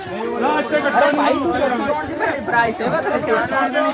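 Several people talking at once: overlapping voices in chatter, with no single voice standing out.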